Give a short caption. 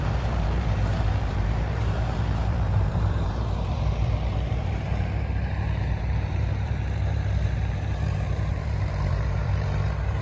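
Diesel tractor engine running steadily under load as it drives a rotary superseeder through paddy stubble.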